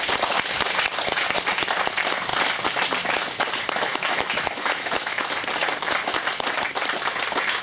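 Audience applauding steadily, a dense patter of many hands clapping at the end of a talk.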